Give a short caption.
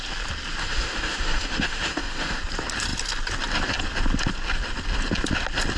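Mountain bike riding over a dry, leaf-strewn dirt trail: a steady tyre rumble with frequent sharp rattles and knocks as the bike goes over bumps.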